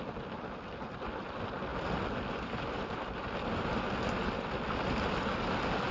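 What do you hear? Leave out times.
Heavy thunderstorm rain drumming steadily on the roof and windshield of a parked vehicle, heard from inside the cabin.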